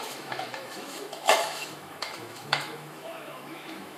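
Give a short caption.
A spoon clinking and scraping against a metal plate as a small child eats, in irregular clinks.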